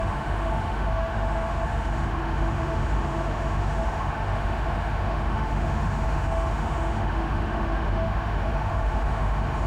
Soundscapes > Urban
Dunkerque StationEpuration
Sewage treatment plant in Dunkerque; general industrial atmosphere, with a few harmonics. A Bicycle is passing at +/- 2'. Some cicadas in the background. EM272 electret omni mics in AB stereo
atmosphere, Dunkerque, industrial, industry